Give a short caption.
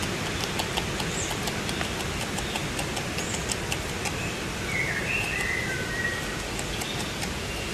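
A Eurasian beaver chewing a twig.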